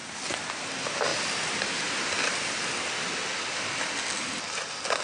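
Lamb and chicken kebabs sizzling on a wire grill over campfire coals: a steady hiss with a few sharp crackles.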